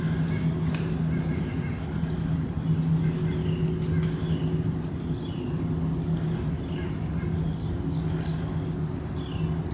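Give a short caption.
Insects trill steadily at a high pitch, with scattered short chirps and a low steady hum underneath.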